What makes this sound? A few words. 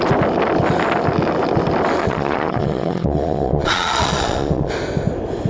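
breathing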